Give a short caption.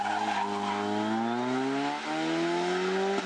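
Rally car passing at speed.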